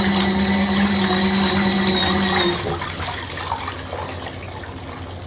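Small collapsible mini washing machine running: its motor hums steadily while the impeller churns the water in the tub. About three seconds in the motor stops, as in the pause of a wash cycle, and the water keeps sloshing more and more faintly.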